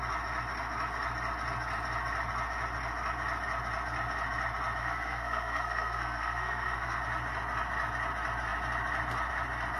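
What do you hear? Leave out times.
Sound-decoder recording of an EMD SW1 switcher's diesel engine, played through a model locomotive's small onboard speaker as the model runs slowly with its cars. It runs steadily.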